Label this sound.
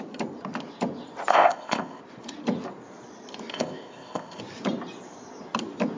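hydraulic crimper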